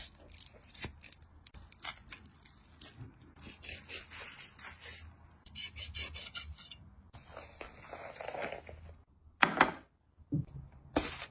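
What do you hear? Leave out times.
A run of close-up food-preparation sounds.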